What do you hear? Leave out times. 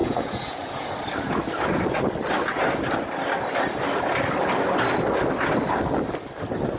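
Large crawler bulldozer on the move, its steel tracks squealing and clanking over the running diesel engine. The high, wavering squeal goes on throughout, with scattered knocks.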